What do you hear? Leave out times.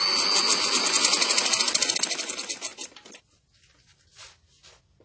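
Sewing machine stitching a seam through cotton fabric, running in a fast, even stitch rhythm with a faint whine.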